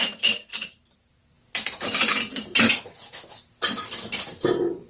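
Metal hand tools, pliers among them, clinking and clattering against metal in several short bursts, with a dead gap of about a second near the start.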